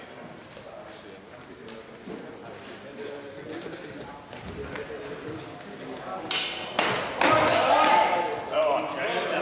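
Two sharp clashes of steel longsword blades, about half a second apart, with a brief ring, then loud voices calling out.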